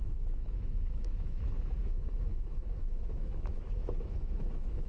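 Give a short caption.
A car rolling slowly over a gravel road, heard inside the cabin: a steady low rumble from the tyres with a few light clicks scattered through it.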